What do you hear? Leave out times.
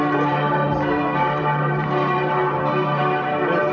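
Several church bells pealing together, loud and continuous, their overlapping tones ringing on without a break.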